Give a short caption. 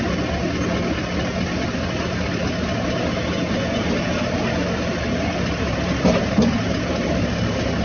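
Heavy diesel engine running steadily.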